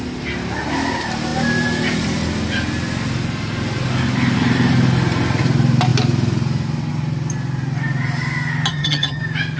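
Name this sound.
rooster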